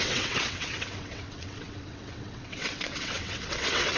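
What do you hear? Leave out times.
Wrapping being crumpled and pulled off a candle by hand.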